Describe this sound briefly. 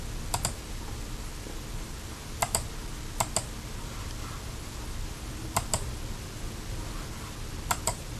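Computer mouse clicking.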